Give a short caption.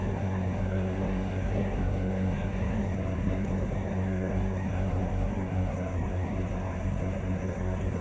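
Bobcat A300 skid steer's diesel engine idling steadily.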